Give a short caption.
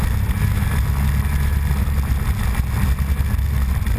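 Snowmobile engine running steadily as the machine rides along, a low drone.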